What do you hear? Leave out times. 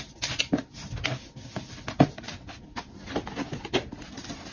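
Close handling of gift packaging: a stiff paper shopping bag rustling, a satin ribbon being untied from a cardboard gift box, and tissue paper crinkling as it is folded back, with many light taps and clicks.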